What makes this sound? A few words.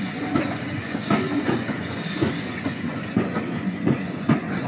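steam locomotive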